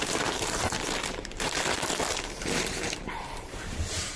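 Clear plastic bag crinkling as a pack of yarn skeins inside it is handled and moved, loudest about two seconds in.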